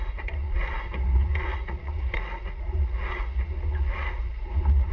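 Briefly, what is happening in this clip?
Wind buffeting the microphone aboard a sailing yacht under way, an uneven low rumble that swells and dips, with water rushing along the hull.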